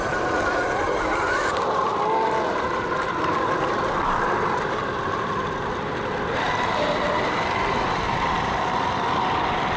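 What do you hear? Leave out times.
Electric motor of an RC rock crawler whining as it drives, the pitch wavering a little with throttle, over a rough noisy background.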